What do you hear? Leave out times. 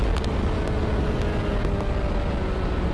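Sport motorcycle engine at high speed, its note slowly dropping in pitch as the bike slows, mixed with heavy wind rush on the rider's microphone.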